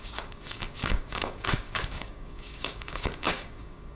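A deck of tarot cards being shuffled by hand: a string of irregular sharp card snaps and flicks, about a dozen in four seconds.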